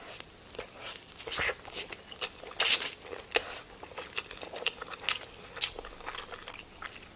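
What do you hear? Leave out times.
A person eating chicken biryani with bare hands: chewing and biting chicken leg pieces and rice, with many irregular wet clicks and crunches.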